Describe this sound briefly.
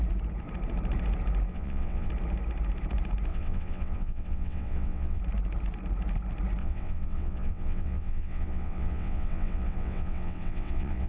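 Loud, steady wind rush buffeting the microphone of a handlebar camera on a bicycle descending at speed, with the hum of all-terrain tyres rolling on asphalt underneath.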